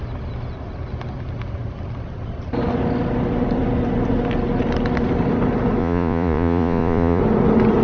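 Low outdoor rumble, then, about two and a half seconds in, an engine starts to be heard running steadily with an even hum. The hum grows slightly louder toward the end.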